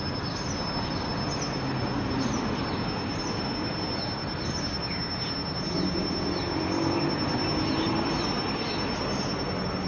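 Insects calling outdoors: a thin steady high-pitched buzz, with a short high chirp repeating about once or twice a second, over a steady rushing background noise. A faint low hum comes and goes, strongest about five and a half to seven and a half seconds in.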